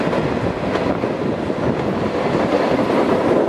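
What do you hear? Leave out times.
A long freight train's cars rolling past steadily, the wheels running on the rails.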